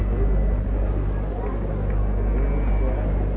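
Steady low electrical hum and rumble from an old live recording, with faint, indistinct voices murmuring over it.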